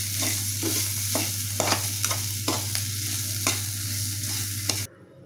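Potato and onion masala sizzling in oil in a metal kadai while a ladle stirs and mashes it, the ladle knocking against the pan about twice a second over a steady low hum. The sound cuts off abruptly near the end.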